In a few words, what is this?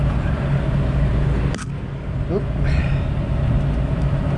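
grease gun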